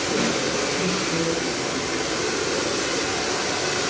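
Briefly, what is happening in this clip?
Handheld blow dryer running steadily while a barber dries a customer's freshly cut hair.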